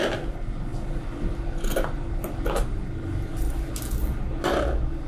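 Fabric scissors snipping notches into folded cloth: a few quiet, short, separate snips.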